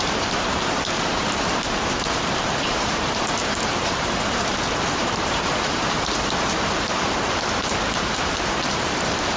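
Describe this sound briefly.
Steady rain falling: an even hiss with scattered sharp drop ticks throughout.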